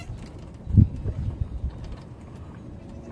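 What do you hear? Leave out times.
Young Nigerian Dwarf goat kids bleating now and then.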